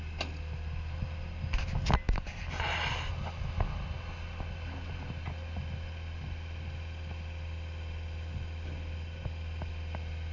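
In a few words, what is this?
track loader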